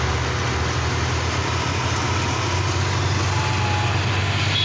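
Belarus 510 tractors' diesel engines running hard under heavy load, pulling a stuck drilling-rig truck: a loud, steady low rumble.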